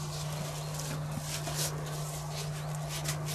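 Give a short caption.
Gloved hands patting and pressing a raw minced-meat loaf into shape on a grill mat: soft slaps and rustles of the nitrile gloves on the sticky meat, over a steady low hum.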